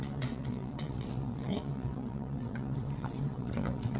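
A plastic spoon stirring slime in a glass bowl, with scattered light clicks and scrapes of the spoon against the glass.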